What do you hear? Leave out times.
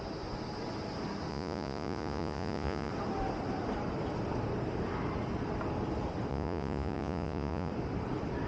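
Underground metro station ambience: a steady low rumble of machinery and ventilation, with a faint high whine.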